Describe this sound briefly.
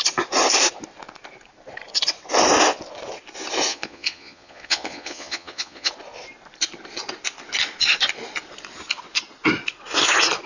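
Noodles being slurped and eaten.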